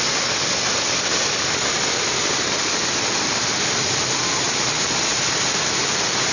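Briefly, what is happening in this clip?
Heavy rain falling and muddy floodwater running across a road: a loud, steady, unbroken rush of water noise.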